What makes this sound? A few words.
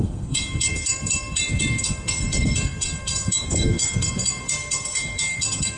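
crossing bell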